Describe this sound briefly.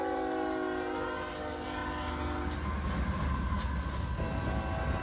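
BNSF diesel freight locomotives running as they approach and pass at the head of an intermodal train.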